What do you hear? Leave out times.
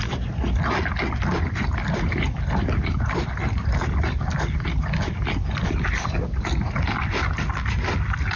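Horse eating grain feed with its muzzle in a rubber feed tub: irregular crunching and chewing clicks.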